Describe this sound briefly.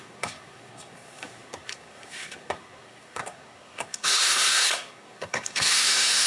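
Cordless electric screwdriver backing the screws out of a ThinkPad E550 laptop's bottom case.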